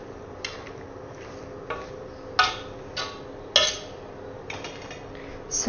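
A metal spatula knocking and scraping against a steel cooking pan of goat stew, giving about six sharp clinks a second or so apart over a steady low hum. A voice starts near the end.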